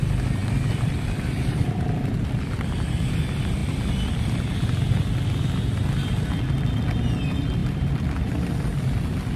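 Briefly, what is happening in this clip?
City traffic rumbling steadily in the rain, a deep continuous drone of passing vehicles under an even hiss of rain and wet road.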